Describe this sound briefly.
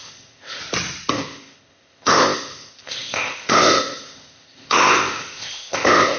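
Pickleball rally with Paddletek Tempest paddles.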